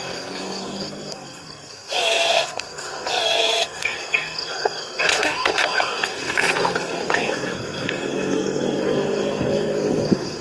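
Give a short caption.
Insects chirring steadily with a fast pulsing trill.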